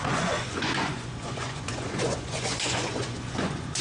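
Sharp hand slaps and gi snaps from a Kenpo form's strikes and blocks, a string of separate cracks with a short echo, the loudest about a quarter second in, at one second and near three seconds.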